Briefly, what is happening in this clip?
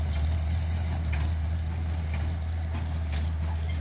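International Harvester tractor engine running steadily while pulling a working square hay baler.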